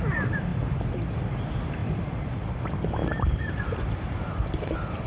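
Triangular nimki pastries sizzling as they deep-fry in hot oil in a kadai, a steady sizzle. A bird chirps a few short notes near the start and again about three seconds in.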